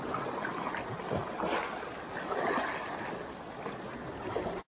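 Small waves lapping and splashing against shoreline rocks, with a few brief splashes and wind on the microphone. It cuts off suddenly near the end.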